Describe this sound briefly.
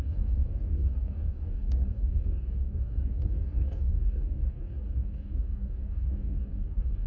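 Steady low rumble inside the cabin of a moving Subaru Crosstrek: road and tyre noise from Blizzak winter tyres on a snow-covered road, mixed with the engine.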